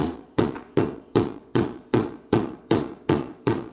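A wooden mallet beating a slab of zisha (purple) clay flat on a wooden table. It strikes ten times at an even pace, a little under three blows a second, each a sharp knock that dies away quickly.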